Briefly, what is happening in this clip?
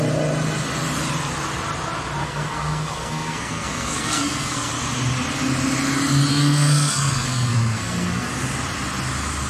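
Cars driving past one after another, Fiat 500 Abarths with their turbocharged 1.4-litre four-cylinder engines among them. Each engine revs up and changes gear as it pulls away, in repeated rising sweeps.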